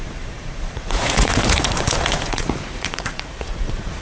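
Plastic shopping bag under the head crinkling as it is pulled to one side to slide the head over, a dense run of sharp crackles from about a second in.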